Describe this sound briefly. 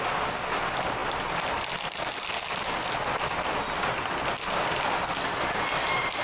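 A steady hiss like rain fills the background, with a few distant rooster crows.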